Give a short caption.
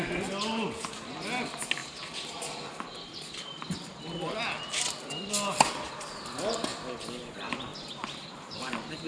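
Tennis balls struck by racquets and bouncing on a hard court during doubles play: a series of sharp hits.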